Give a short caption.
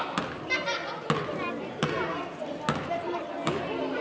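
A basketball dribbled on a hardwood gym floor.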